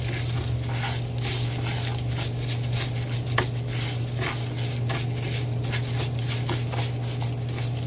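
Uncooked rice sizzling in oil in a nonstick frying pan, stirred with a wooden spoon, the grains scraping and clicking against the pan: the rice is toasting and browning before the water goes in. A steady low hum runs underneath.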